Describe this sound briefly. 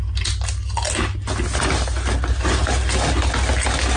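Close-up crunching and chewing of wavy potato chips, bite after bite, with sharp crunches among steadier chewing.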